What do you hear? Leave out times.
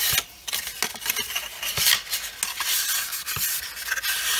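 Patterned designer paper being folded along its score lines and creased with fingernails: paper rustling and rubbing.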